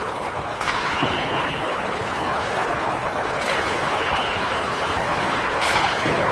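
Ice rink sound: a steady hum, with hockey skates scraping and cutting the ice in sharp hissy strokes about three times.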